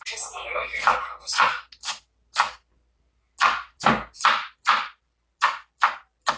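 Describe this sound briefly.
Knife chopping on a cutting board.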